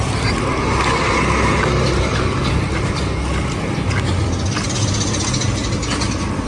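Steady low rumble with a hiss over it and a few faint clicks, the background noise of a busy place.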